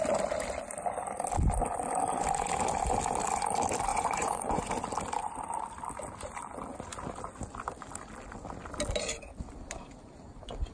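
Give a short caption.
Liquid poured steadily into a container.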